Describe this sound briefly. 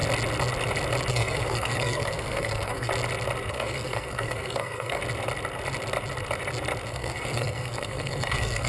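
Road bicycle rolling along a paved trail: steady tyre and wind noise on a handlebar-mounted camera's microphone.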